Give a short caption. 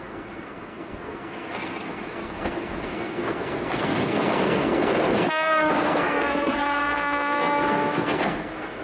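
Romanian diesel-electric locomotive running toward and past, its engine growing steadily louder.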